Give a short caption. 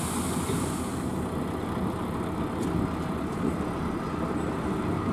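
Volvo FH 420 truck's six-cylinder diesel running steadily while tipping a load of sand with the trailer body raised.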